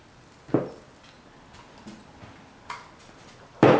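Mouth sounds of someone eating a chili-coated hard-candy lollipop: a short smack about three-quarters of a second in, a faint click near three seconds, and a louder sharp smack just before the end.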